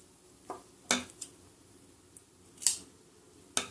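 Scissors snipping through acrylic yarn: a few short, sharp snips spread across the seconds, with quiet handling between them.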